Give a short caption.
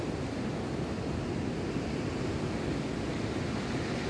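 Ocean surf breaking on a cobble beach.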